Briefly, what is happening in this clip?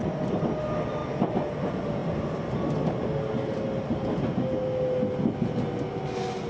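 JR Central 373 series electric train braking into a station, heard from inside the car: the motor whine falls in pitch as several tones glide down together, over steady wheel and running noise.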